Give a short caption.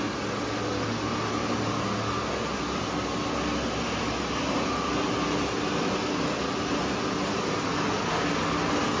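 Cast stretch-film production line and its automatic winder running in the factory: a steady, dense mechanical noise with constant hum tones through it, unchanging throughout.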